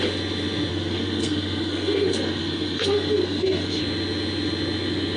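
Light handling noise and a few soft clicks as small items are taken out of a cardboard shipping box and turned over in the hands, over a steady electrical hum.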